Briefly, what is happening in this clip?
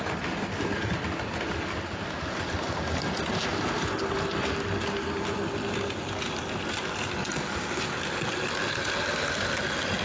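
Model railway train running past close by.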